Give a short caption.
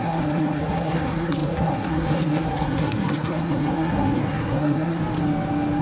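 Weiler S340 grapple skidder running under load as it drags a bundle of logs: a steady, loud machine drone with a whine that wavers slowly up and down in pitch.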